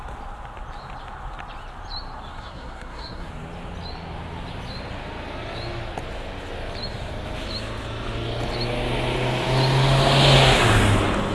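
A car drives past, its engine and tyre noise swelling to a peak about ten and a half seconds in; the engine note drops in pitch as it goes by, then fades. Regular footsteps tick underneath at a walking pace.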